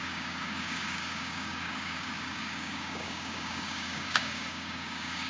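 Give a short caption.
Deutz-Fahr tractor engine running steadily as it pulls a McHale F5500 round baler along a straw swath.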